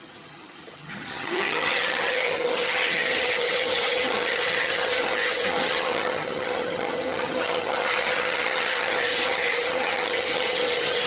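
Velair hand dryer starting up about a second in. Its motor whine rises quickly in pitch, then holds one steady tone over the rush of blowing air.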